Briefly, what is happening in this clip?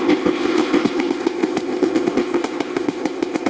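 2003 Kawasaki KX250 single-cylinder two-stroke engine idling as it warms up from a cold start, with a fast popping exhaust note.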